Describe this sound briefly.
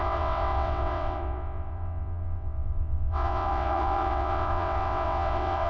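BNSF diesel freight locomotive's horn sounding the grade-crossing warning: two long blasts, a short one and a final long one.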